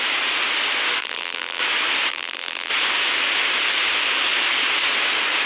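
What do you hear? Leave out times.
Heavy rain falling steadily on wet paving tiles, a dense even hiss of drops.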